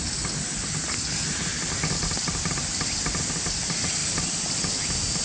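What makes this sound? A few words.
cicadas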